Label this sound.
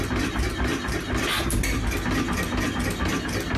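hit-and-miss engine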